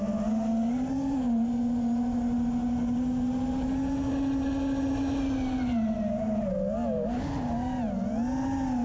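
FPV quadcopter's electric motors and propellers whining close to the microphone, with a rough rush of air beneath. The pitch holds fairly steady, then dips and climbs several times in the second half as the throttle changes.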